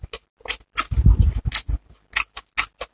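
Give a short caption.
Close-miked eating by hand: fingers squishing and mixing rice and hilsa curry on a steel plate, with chewing. It comes as a dense, irregular run of short wet clicks and smacks.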